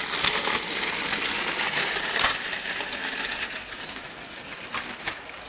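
Rattling and clicking of a child's bicycle with training wheels rolling over pavement, with a few sharper clicks scattered through it.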